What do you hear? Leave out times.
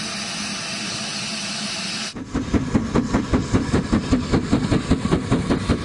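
OO gauge model trains running on the layout: wheels and motors clatter and hum over the track.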